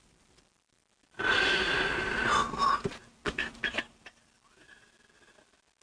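A person sighing: one long breath out lasting under two seconds, followed by a few faint clicks.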